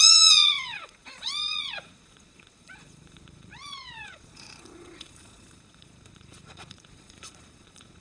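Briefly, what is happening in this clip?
A newborn Ragdoll kitten mewing.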